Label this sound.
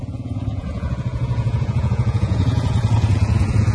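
motorcycle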